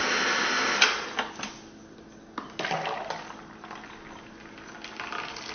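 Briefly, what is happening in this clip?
Vertical slow juicer running, its auger crushing kale and fruit, with juice pouring from its spout into a pitcher.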